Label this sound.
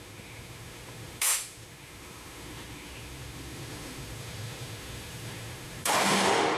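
pistol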